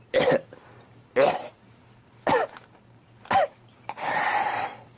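A man's voice in a slow, drawn-out laugh: four separate bursts about a second apart, each falling in pitch, then a longer breathy rasp near the end.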